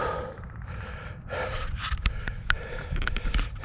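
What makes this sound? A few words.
breathing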